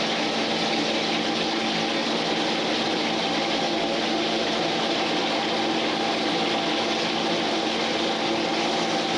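Steady whirring hum of an electric fan, a constant hum with an even hiss over it that does not change.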